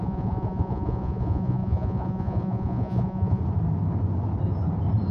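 São Paulo Metro Line 5 train running, heard from inside the car as it pulls out of a station: a steady low rumble of wheels and traction motors, growing a little louder as it picks up speed.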